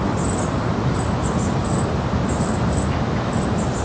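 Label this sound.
insect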